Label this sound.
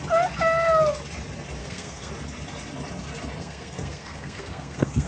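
cat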